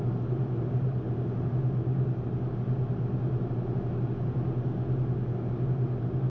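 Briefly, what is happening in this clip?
Steady mechanical hum of a refrigerated grocery display case's fan and motor, picked up close from inside the case.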